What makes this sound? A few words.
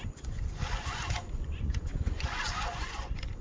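fishing reel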